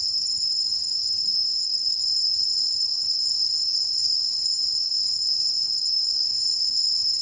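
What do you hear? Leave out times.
Loud, steady, high-pitched drone of insects in the tree canopy.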